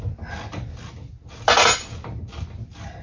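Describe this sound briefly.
Ratchet wrench clicking in quick repeated strokes as a 21 mm front brake caliper bracket bolt is worked loose with a socket.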